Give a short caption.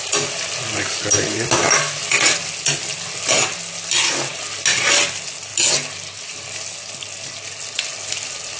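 Diced potatoes and tomatoes simmering and sizzling in oil and water in a metal pot.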